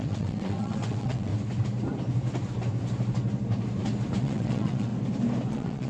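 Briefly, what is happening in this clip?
Passenger train running along the line, its carriage wheels clattering over the rail joints, with a steady low drone from the M6 diesel locomotive hauling it, heard through an open carriage door or window.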